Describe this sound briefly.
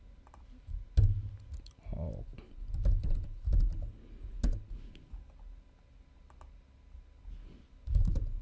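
Computer keyboard typing: irregular bursts of keystrokes and clicks, with low thumps.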